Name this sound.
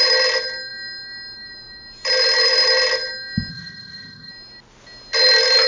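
telephone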